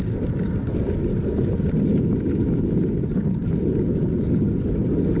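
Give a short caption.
Riding noise from a bicycle-mounted camera: a steady low rumble of wind and tyres on pavement.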